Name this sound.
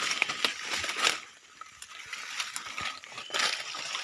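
footsteps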